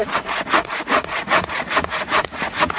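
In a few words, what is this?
bow saw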